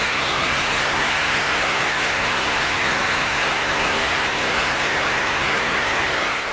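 Audience applauding, starting all at once and holding steady, then tapering off near the end.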